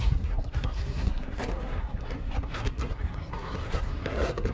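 Wind buffeting a deck-mounted GoPro's microphone, with water splashing against a wooden Streaker sailing dinghy's hull and short knocks from the boat's fittings as the sailor moves.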